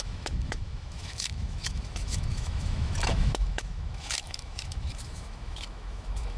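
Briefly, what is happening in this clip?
Hatchet splitting kindling on a wooden stump: a run of sharp chops and cracks as thin sticks split off, some in quick clusters.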